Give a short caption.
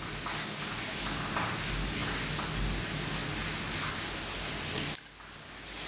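Scissors cutting through the thin aluminium wall of a soda can: a steady crinkling, crackling rasp of the metal being sheared.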